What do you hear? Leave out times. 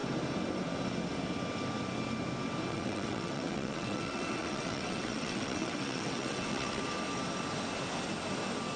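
MV-22 Osprey tiltrotor's two Rolls-Royce turboshaft engines and proprotors running steadily as it taxis in helicopter mode, a dense rotor noise with a steady turbine whine over it.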